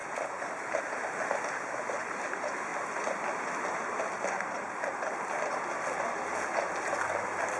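Steady outdoor street and traffic noise with a light scattered clatter, and a vehicle's low engine sound swelling near the end.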